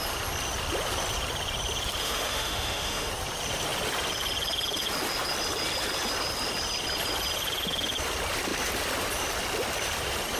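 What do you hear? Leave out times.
Nature ambience of running water.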